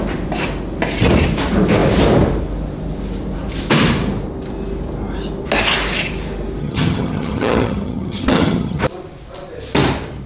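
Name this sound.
dough mixer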